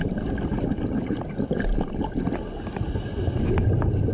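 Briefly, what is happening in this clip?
Scuba diver breathing through a regulator underwater.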